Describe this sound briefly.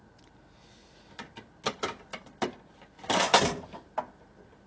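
Crockery clinking and knocking as a plate is taken out of a low kitchen shelf.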